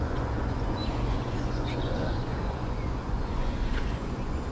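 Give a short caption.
Outdoor background at a lakeside.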